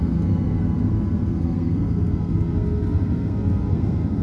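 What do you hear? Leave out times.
Boeing 737-800's CFM56 jet engines heard from inside the cabin, spooling up.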